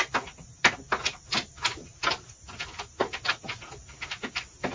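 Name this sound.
wrench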